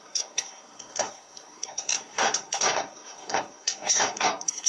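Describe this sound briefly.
Automatic transmission clutch plates, steel and friction, clinking and scraping against each other and the clutch drum as they are fitted by hand.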